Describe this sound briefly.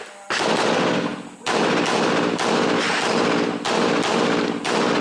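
Rapid string of pistol shots from a red-dot-sighted competition handgun, fired in quick groups with short pauses between them, each shot echoing briefly.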